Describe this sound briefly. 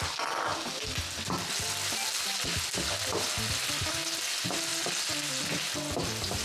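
Diced red onions sizzling in hot oil and rendered pork fat in a stainless steel wok. A wooden spoon stirs them, knocking and scraping against the pan.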